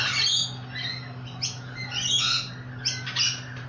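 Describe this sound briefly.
Lorikeets squawking and chattering: a constant string of short, shrill calls, over a steady low hum.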